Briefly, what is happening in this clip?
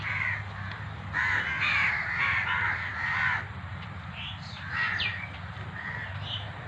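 Crows cawing over and over, many short calls at irregular intervals, over a steady low background hum.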